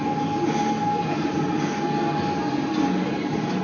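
Spinning carnival thrill ride running, its machinery giving a steady rumble with a steady high whine.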